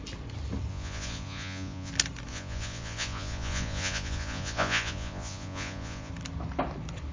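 Plastic 3x3 Rubik's cube being twisted by hand: a run of light clicks and rattles as its layers turn, with a few louder clacks about one and a half, four and a half and six and a half seconds in.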